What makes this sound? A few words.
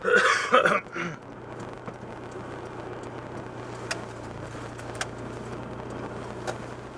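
cough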